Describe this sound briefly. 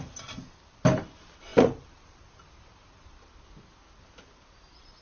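Ceramic toilet-tank lid being handled and turned over on a wooden table.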